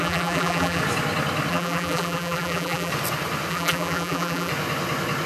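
Ford 5.4-litre V8 idling steadily while its fuel pump is jumpered to run at full speed, bypassing a faulty fuel pump driver module.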